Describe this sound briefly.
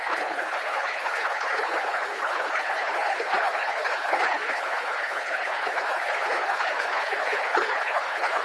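Shallow, rippling brook flowing under willows: a steady, even rush of running water.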